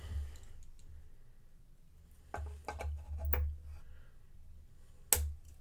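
Clicks and light knocks of a power cord plug being handled and pushed into the electric boiler's connector on a toy steam engine, with a sharp click near the end.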